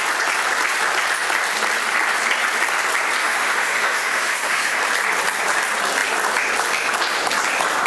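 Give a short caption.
Audience applause, many people clapping together.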